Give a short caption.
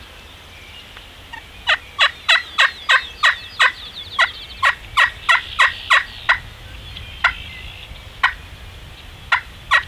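Wild turkey calling.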